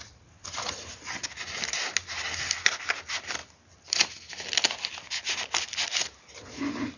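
Soft, irregular rustling and crinkling of paper as handmade journal pages and a small paper booklet are flipped and handled, with short crackles and clicks.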